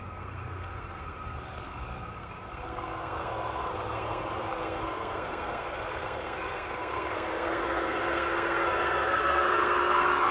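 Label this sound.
model train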